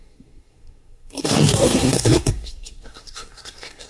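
Strip of red tape peeled off a leather car seat in one pull: a ripping sound lasting about a second, starting about one and a half seconds in and ending in a sharp snap as the tape comes free, with softer rustling after.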